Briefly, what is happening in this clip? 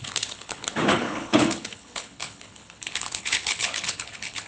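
Coconut milk with scrambled egg simmering in a frying pan, its bubbles popping in a fast, irregular crackle that swells and fades.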